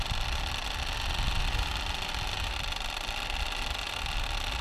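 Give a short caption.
Several mini racing motorcycles' small engines running together on the starting grid, a steady high-pitched buzz.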